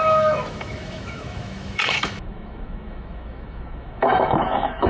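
Homemade rubber-band speargun fired: one sharp snap about one and a half seconds in as the bands release the spear. Near the end comes a short cluster of knocks and rustles ending in a click.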